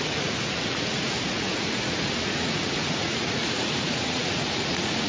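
A steady, even rushing hiss with no distinct events, and one faint click about four and a half seconds in.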